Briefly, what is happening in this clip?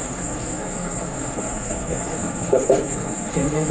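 A cricket trilling steadily in the background with a high, faintly pulsing note.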